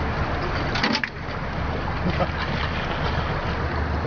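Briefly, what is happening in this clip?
Boat's Yamaha 60 outboard motor idling under wind and water noise.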